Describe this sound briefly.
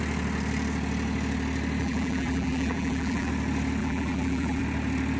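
Diesel tractor engine running steadily under load while it drives a Sonalika rotavator (rotary tiller) through paddy-field stubble.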